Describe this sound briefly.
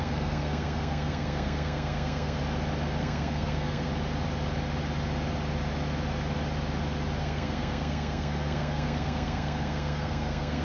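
Diesel freight locomotives working under load as a freight train climbs a steep mountain grade, a steady engine drone with train noise.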